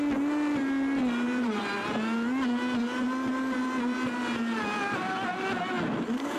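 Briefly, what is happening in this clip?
Vitamix blender motor running at high speed, liquefying chopped aloe vera, prickly pear cactus pads and orange juice.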